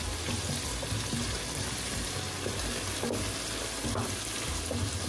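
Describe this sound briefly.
Sliced onions, green chillies and curry leaves sizzling steadily in hot oil. A wooden spatula stirs them.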